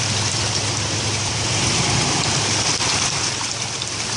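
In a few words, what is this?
SUV in water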